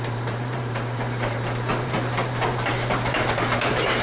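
Two runners' shoes striking a hard tiled floor in quick, overlapping footsteps, growing louder as they sprint closer and loudest near the end, over a steady low hum.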